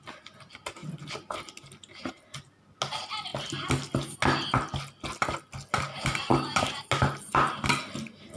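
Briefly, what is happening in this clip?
Green plastic spoon stirring and pressing minced pork in a plastic bowl.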